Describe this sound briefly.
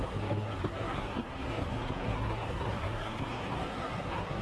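Steady road and wind noise of a moving car, heard from inside the car.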